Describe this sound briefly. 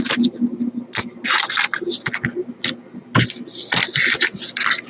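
Trading cards being handled: cards slid off a stack and slipped into soft plastic sleeves, a run of irregular light scratches, clicks and crinkles. A faint steady low hum runs underneath.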